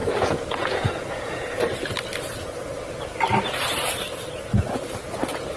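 Traxxas TRX-4 Defender RC rock crawler climbing over rocks: a faint steady whine from its electric motor and gears, with scattered clicks and knocks of tyres and chassis on stone.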